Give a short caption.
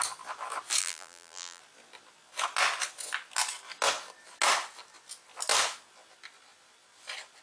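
Plastic snap clips of a Lenovo V110 laptop's case popping loose as the case is pried apart by hand: many sharp, irregular clicks and cracks, often in quick clusters, with short pauses between them.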